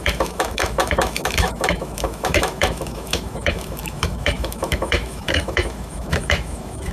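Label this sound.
burnishing tool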